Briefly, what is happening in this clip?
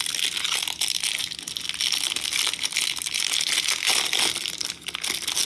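A plastic trading-card pack wrapper crinkling and crackling continuously as hands work it open.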